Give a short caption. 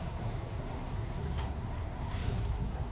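Interior of a bus on the move: the engine's low, steady rumble.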